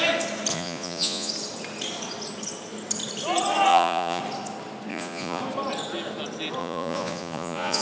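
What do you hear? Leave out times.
Indoor basketball game: a ball repeatedly bouncing on a wooden court amid short sharp knocks and thuds of play, with players' scattered shouts, all echoing in a large sports hall.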